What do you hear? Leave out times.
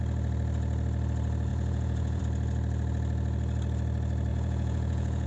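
Airman PDS 90S diesel screw air compressor running steadily.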